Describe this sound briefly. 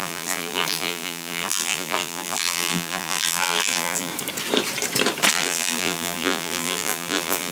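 Close-miked chewing of hibachi steak, shrimp and fried rice: irregular wet mouth clicks and smacks, with now and then a light tap of a fork in the food.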